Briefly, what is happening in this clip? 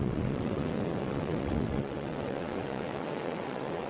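Surf breaking and washing up a sandy beach.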